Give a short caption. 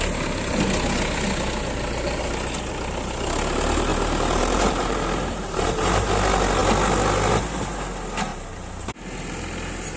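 Belarus 510 tractor's diesel engine running steadily under load while hauling a trolley heaped with soil.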